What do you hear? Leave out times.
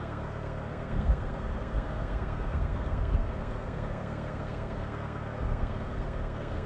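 Narrowboat's engine running steadily as the boat cruises along the canal.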